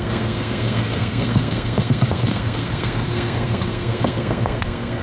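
Whiteboard eraser rubbed quickly back and forth across a whiteboard, wiping off dry-erase marker drawings, faint, for about four seconds; a single sharp click follows shortly after the rubbing stops.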